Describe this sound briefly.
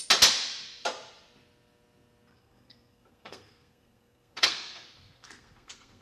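Several sharp knocks with short ringing tails in a reverberant room.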